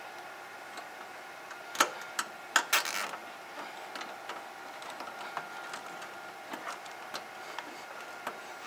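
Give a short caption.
Nylon zip ties being threaded and pulled tight around a bundle of cables.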